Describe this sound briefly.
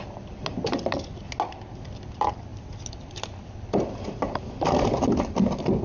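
Irregular clicks, knocks and scrapes of a spinning rod and reel being handled in a plastic kayak, close to the microphone, over a low steady background.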